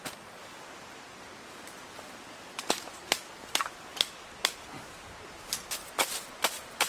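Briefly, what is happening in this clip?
Sharp wooden taps of a thatcher's leggett beating the butt ends of water reed, dressing a thatch into place.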